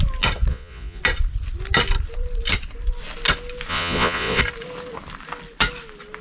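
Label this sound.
mattock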